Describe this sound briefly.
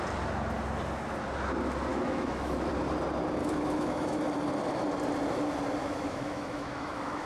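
Road traffic noise.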